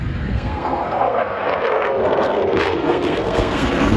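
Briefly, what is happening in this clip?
A jet aircraft flying past.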